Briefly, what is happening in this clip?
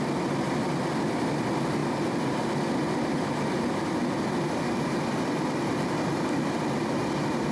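Steady cabin roar of a Boeing 767-300ER in cruise: engine and airflow noise heard inside the cabin, even and unchanging.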